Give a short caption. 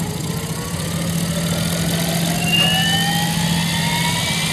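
Radio-controlled helicopter spooling up on the ground: a whine from its motor and rotor that climbs slowly and steadily in pitch as the rotor gathers speed.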